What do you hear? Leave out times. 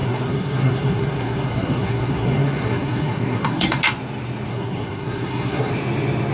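Steady hum of an electric fan running.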